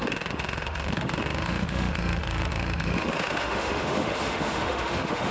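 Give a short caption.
Triumph Spitfire Mk3's four-cylinder engine idling through its old exhaust, run to warm the engine.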